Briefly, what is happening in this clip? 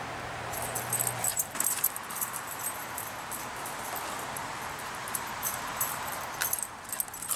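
Light metallic jingling, coming in repeated small clicks, over a steady rushing background.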